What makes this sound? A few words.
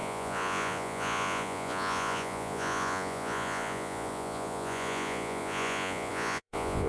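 animal call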